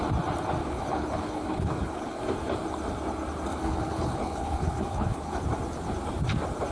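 Electric commuter train approaching slowly, a low steady running rumble with a few sharp clicks scattered through it.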